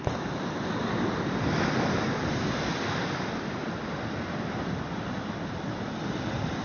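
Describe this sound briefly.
Heavy ocean surf breaking over coastal rocks.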